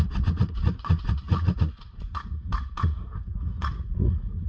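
Airsoft guns firing: a fast, even string of sharp cracks, about seven a second, for the first two seconds or so, then a few single shots spaced out through the rest.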